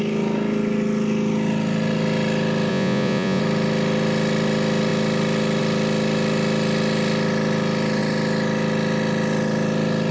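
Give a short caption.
Reconditioned Carrier 5H60 six-cylinder open-drive refrigeration compressor running steadily on its V-belt drive during a no-load test, an even low-pitched mechanical running sound.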